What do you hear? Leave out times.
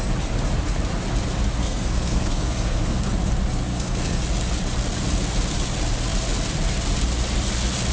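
Heard from inside a vehicle's cabin while driving in rain: a steady low engine and road rumble under the hiss of rain on the windshield and roof.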